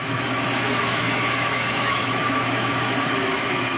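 Loud, steady whirring noise of a motor-driven machine running, with a low hum underneath, cutting off abruptly at the very end.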